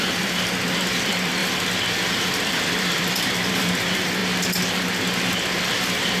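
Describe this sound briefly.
K'nex ball machine running: a steady whirring clatter of motor-driven plastic gears and lifts with a low hum, and balls rolling along plastic tracks, with scattered sharp clicks.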